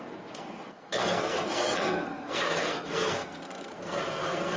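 Oven door opened about a second in, then a baking dish scraping and rubbing along the oven's wire rack as it is slid in.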